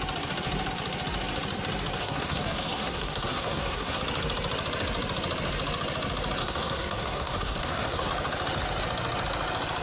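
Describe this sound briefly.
Walk-behind reaper-binder's small single-cylinder engine running steadily under load as it cuts standing grain, with a fast, even knocking beat.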